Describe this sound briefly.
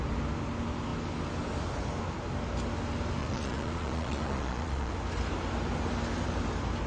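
Road traffic on a busy multi-lane street.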